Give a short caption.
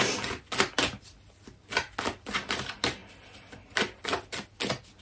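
Tarot cards being shuffled by hand: a quiet, irregular run of quick card clicks and slaps.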